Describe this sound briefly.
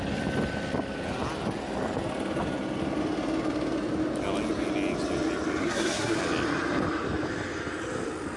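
An aircraft passing overhead.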